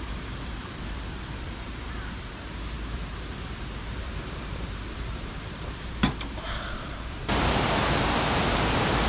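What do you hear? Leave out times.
Steady rush of running water.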